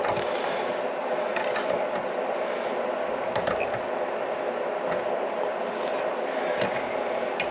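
Light metallic clicks and taps of a hand tool working the rocker-arm adjuster on a Yamaha G2 golf cart engine while the valve lash is set, the sharpest click about three seconds in, over a steady background hum.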